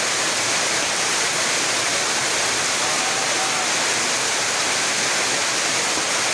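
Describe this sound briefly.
Rain falling steadily: a loud, even hiss that masks everything else.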